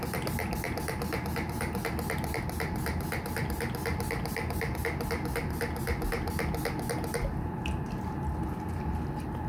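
Rapid, even pumps of a fine-mist setting-spray bottle (NYX Bare With Me Prime Set), about four short hissing sprays a second, stopping about seven and a half seconds in.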